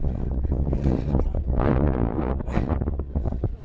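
Wind buffeting the microphone of a body-worn camera on an open boat deck, a rough, gusty rumble that rises and falls.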